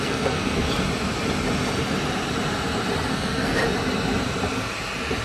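A Flashforge 3D printer running mid-print: a steady whir of its fans and motors, with faint steady tones.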